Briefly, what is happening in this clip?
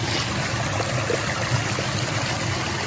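Steady rushing of running creek water, strongest in the low range and growing a little louder as it goes.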